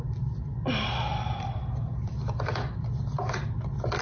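Tarot cards being handled and laid down: a soft breath about a second in, then a few light card clicks in quick pairs in the second half.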